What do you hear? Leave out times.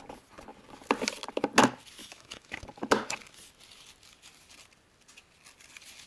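Handling noise from a Helios FishBox winter fishing box: sharp plastic clicks and clacks from the box and its clear compartment lids, mixed with the rustle of a nylon webbing shoulder strap being pulled out and moved against the plastic.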